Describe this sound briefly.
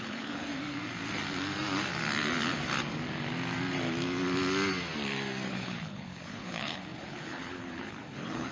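Several motocross dirt bikes racing past, their engines revving up and down as the riders work through the corners.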